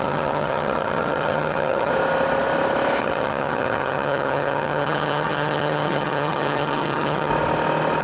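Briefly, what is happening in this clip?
ASUS X543UA laptop's CPU cooling fan running with a steady jet-engine-like whine made of several tones.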